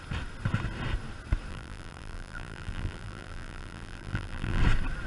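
Wind rumble and handling knocks on a head-mounted action camera's microphone while a spinning rod is fished. There is a louder flurry of knocks about four and a half seconds in, as a fish is hooked and the rod bends over.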